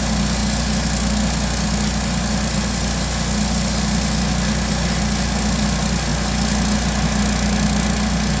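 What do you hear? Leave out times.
Wood-Mizer LT10 portable band sawmill running steadily as its band blade cuts along a Douglas-fir log, with a constant high whine over the motor.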